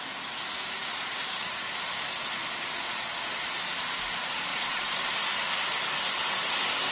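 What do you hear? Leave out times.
HO-scale model trains rolling along the track, their wheels and running gear making a steady hissing rattle.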